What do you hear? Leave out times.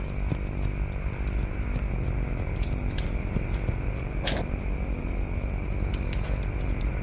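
A steady low background hum.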